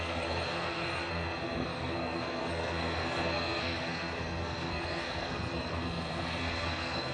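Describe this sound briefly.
ATR 72-212A's twin turboprop engines running as the airliner taxis.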